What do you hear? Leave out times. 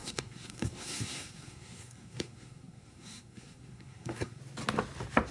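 Hands untying a satin ribbon and sliding it off a rigid cardboard gift box, in short scattered rustles and light taps.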